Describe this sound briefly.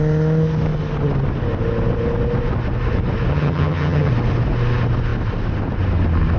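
Nissan Note Nismo S's 1.6-litre four-cylinder engine heard through a Nismo titanium aftermarket muffler while driving, with a light, high-pitched exhaust note. The revs climb steadily.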